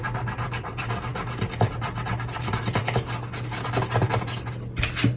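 Scratch-off coating being scraped off a paper challenge sheet with a thin tool, in many quick short strokes, a few of them stronger near the end.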